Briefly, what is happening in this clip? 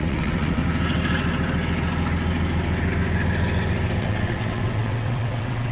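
GE Evolution Series (GEVO) diesel locomotive's V12 engine chugging under load as it pulls a freight train away, a fast steady pulse.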